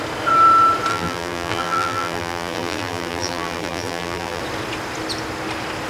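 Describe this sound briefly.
A distant vehicle's reversing alarm beeps with a steady engine hum beneath it.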